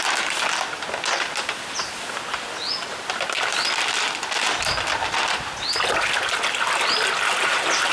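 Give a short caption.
Clothes being hand-washed in a plastic tub of water: water sloshing and trickling as the cloth is worked.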